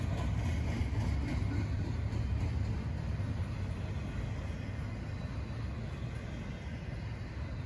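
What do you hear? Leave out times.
Double-stack container well cars of a freight train rolling past.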